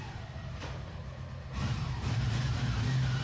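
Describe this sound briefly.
Honda CX650 motorcycle's V-twin engine running and being revved.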